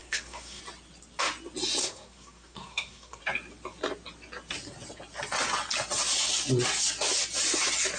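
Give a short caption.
Close-miked eating sounds: chewing on cucumber slices dipped in sauce, with scattered short clicks and taps of a fork on the plate and tray.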